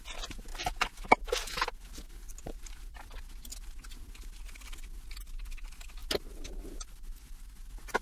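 Small metal optical housing and a screwdriver being handled on a hardboard workbench: scattered clicks and light knocks, with a steady low hum underneath.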